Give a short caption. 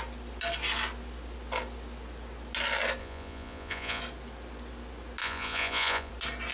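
Metal spoon stirring creamy pasta and scraping against a cast iron skillet, in short bursts of scraping with pauses between.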